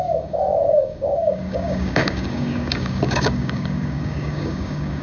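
A dove cooing, a short run of low coos over the first second and a half. About two seconds in comes one sharp click, then two fainter clicks, over a faint steady low hum.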